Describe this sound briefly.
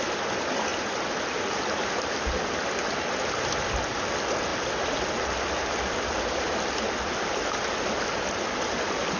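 The Kaweah River's shallow water rushing and babbling over and around rounded boulders, a steady, even river sound.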